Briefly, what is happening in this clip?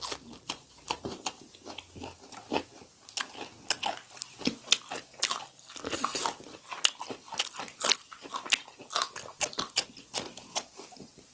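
Close-miked crunching and chewing of raw cucumber slices and green chillies: a dense, continuous run of sharp, crisp bites and chews.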